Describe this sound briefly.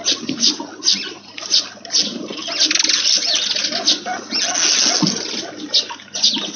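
Many small birds chattering and chirping together.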